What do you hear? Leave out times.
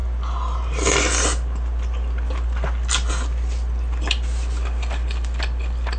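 A person eating beef bulgogi with glass noodles close to the microphone.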